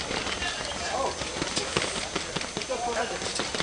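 Indistinct voices of people talking in the background, with many short, sharp clicks and taps scattered through.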